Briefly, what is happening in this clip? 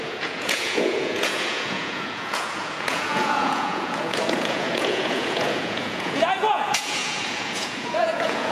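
Inline hockey in play on a wooden gym floor: repeated sharp knocks of sticks striking the puck and floor, and thuds against the boards.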